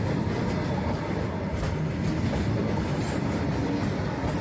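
Wheels of Indian Railways BCNAHSM1 covered freight wagons rolling over the rail close by: a steady loud rumble with a few sharp clicks of wheels over the track.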